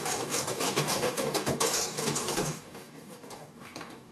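A wire whisk beating thin Yorkshire pudding batter in a stainless steel bowl, the wires ticking rapidly against the metal, several strokes a second. The whisking stops a little under three seconds in, leaving only a few faint handling sounds as more flour is tipped in from a paper bag.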